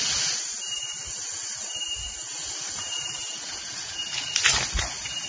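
Steady high-pitched hiss, with a few footsteps thudding on grass close by about four and a half seconds in.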